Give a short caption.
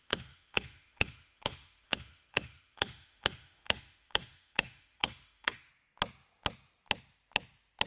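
A hatchet hammering on the spine of a Wolfgangs W1 full-tang knife, metal on metal, driving the blade into a tree trunk.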